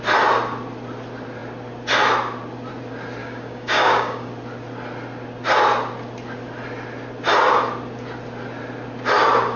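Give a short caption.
A man breathing hard in time with 40 kg kettlebell swings.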